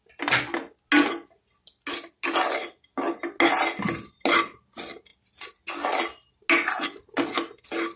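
A spatula stirring and scraping cooked rice around a pan in quick repeated strokes, about two to three a second, mixing salt into beetroot rice.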